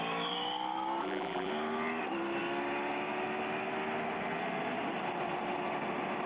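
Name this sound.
motorcycle engine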